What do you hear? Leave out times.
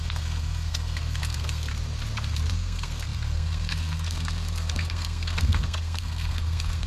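Twigs and branches crackling and snapping many times as a felled tree and its brush are dragged across the ground, over a steady low engine drone.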